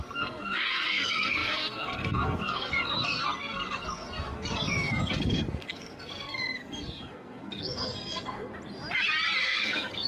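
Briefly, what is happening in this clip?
A flock of gulls calling over food being thrown to them.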